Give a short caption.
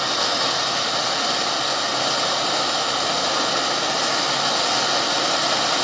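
Cone-shaped ground firework fountain spraying sparks with a steady rushing hiss.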